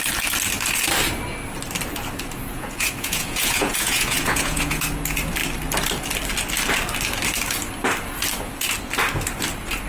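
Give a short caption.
Square-1 puzzle turned fast in a speed solve.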